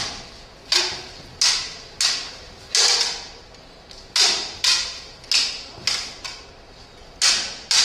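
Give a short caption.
Lightsaber blades clacking against each other in a sparring duel: about twenty sharp strikes at an uneven pace, some in quick pairs, each with a short ringing tail.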